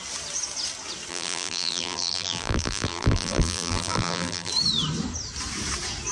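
A quick run of five or six sharp knocks and clicks about two and a half seconds in: the wire cage rattling as leafy grass stalks are pushed in through its bars. Small birds chirp throughout.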